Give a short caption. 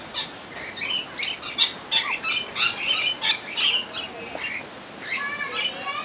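Little corella calling: a rapid run of short, high squawks and chirps.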